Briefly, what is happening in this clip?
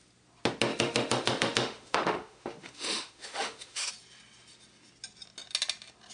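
Steel fret wire being worked on a cigar box guitar fretboard and snipped off with nippers.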